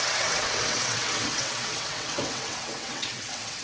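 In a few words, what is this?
frying food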